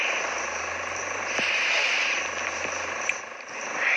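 Steady hiss of background noise from the recording, swelling a little a couple of times, over a faint low hum.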